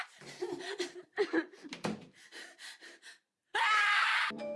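A woman screaming in fright, then gasping and whimpering, and screaming again near the end.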